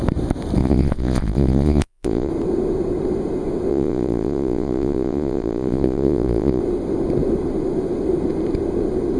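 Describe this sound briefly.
A powerful waterfall rushing and crashing into a canyon pool, a loud, steady, deep rush of water.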